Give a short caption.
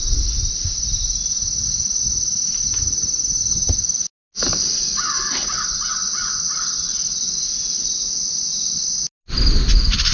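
Steady high-pitched buzzing of late-summer insects.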